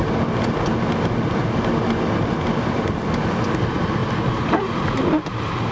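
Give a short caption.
Steady engine and road noise heard from inside a car's cabin as it drives along a snow-covered road in a blizzard, with a few faint ticks.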